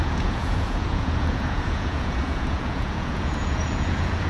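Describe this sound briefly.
Steady outdoor background noise: a continuous low rumble with a fainter hiss above it, without any distinct separate event.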